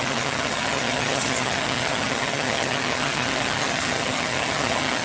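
Hot fat sizzling steadily in a frying pan on a gas burner, with a low steady hum underneath.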